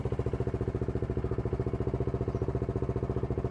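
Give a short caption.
Bajaj Dominar 400's single-cylinder engine idling steadily as it warms up, its exhaust beating in a fast, even pulse.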